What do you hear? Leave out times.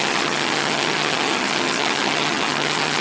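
Whitewater of the Uruguay River rushing through rapids and small falls in a narrow rocky gorge: a steady, even rush of water that never lets up.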